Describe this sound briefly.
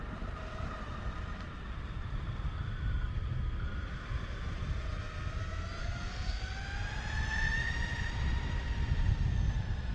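Low rumble of skateboard wheels rolling on pavement, with a siren wailing slowly up and down in pitch.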